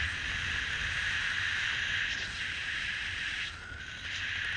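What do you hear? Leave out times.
Wind rushing over the microphone of an action camera carried by a skydiver under an open parachute canopy.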